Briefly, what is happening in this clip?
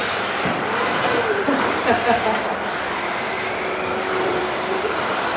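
Several electric radio-controlled model cars running laps on a carpet track, their motors whining up and down in pitch as they speed up and brake.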